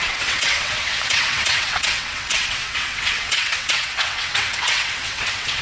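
Paintball markers firing: about eight sharp, irregularly spaced pops over several seconds during a skirmish.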